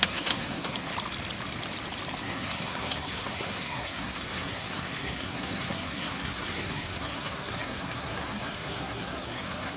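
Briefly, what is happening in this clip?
A stream running steadily.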